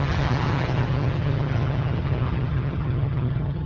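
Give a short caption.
Side-by-side off-road vehicle running.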